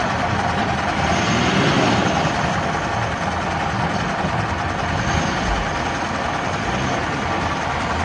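Nissan Patrol SUV engine running hard under heavy throttle while its tyres spin and dig in loose dirt, a steady dense noise without clear pitch changes.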